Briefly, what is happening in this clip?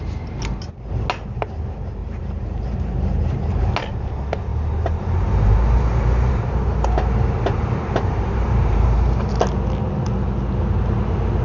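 Scattered clinks and scrapes of steel utensils, a spatula against an iron tawa and steel plates, as parathas are stuffed and turned, over a steady low hum.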